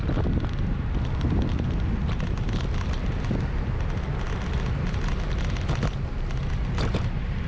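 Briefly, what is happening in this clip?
Wind buffeting the microphone, a steady heavy low rumble with some crackle.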